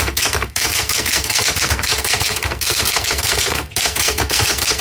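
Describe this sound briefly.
Fast typing on a 1958 Adler Special manual typewriter: a rapid run of type bars clacking onto the paper, in long bursts broken by a few brief pauses.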